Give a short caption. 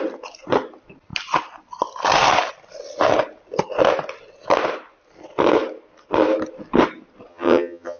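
Crunchy frozen "carbonate" ice being bitten and chewed right at the microphone.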